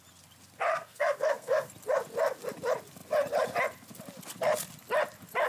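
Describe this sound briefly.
A dog barking.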